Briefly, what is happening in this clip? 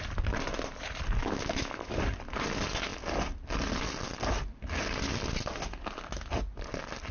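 Slime being squeezed, pressed and stretched by hand, crackling and crunching continuously, with brief breaks between presses.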